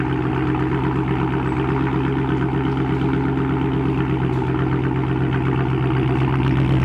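Dodge Charger 392's 6.4-litre HEMI V8 idling steadily through a straight-piped exhaust, its mufflers and mid mufflers removed. The idle swells slightly near the end.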